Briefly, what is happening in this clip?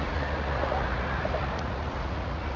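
Steady motor-vehicle noise: engines running with a low hum, and the even rush of traffic driving through.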